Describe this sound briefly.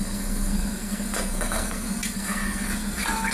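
Coconut oil sizzling in a steel kadai as diamond-cut pieces of spinach dough deep-fry, with a perforated steel skimmer clinking and scraping against the pan repeatedly. A steady low hum runs underneath.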